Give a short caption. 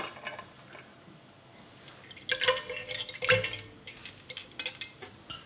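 Metal kitchen tongs clinking against a steel pot and cooked crayfish being clacked down onto a ceramic platter, a series of scattered sharp clicks and clinks.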